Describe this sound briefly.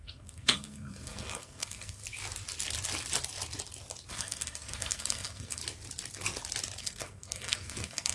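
Disposable plastic gloves crinkling as hands tear napa-cabbage kimchi apart, with wet tearing and some chewing.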